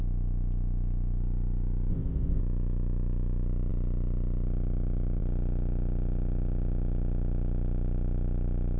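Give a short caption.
A Boston Acoustics G5 10-inch subwoofer in a sealed box playing very loud, deep sustained bass at high cone excursion.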